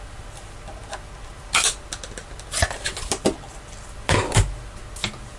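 Scattered light taps and knocks of papercraft items being handled and set down on a work mat, the loudest a pair of knocks about four seconds in.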